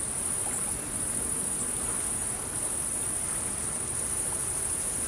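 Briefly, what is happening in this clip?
Steady chorus of crickets, a continuous high-pitched chirring that neither starts nor stops.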